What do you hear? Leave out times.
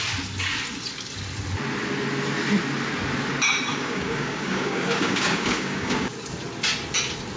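Tap water running into a stainless steel sink during dishwashing, with clinks and clatters of dishes and cutlery.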